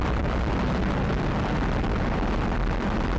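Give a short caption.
Monster truck's engine running steadily while driving, heard from inside the cab, very loud.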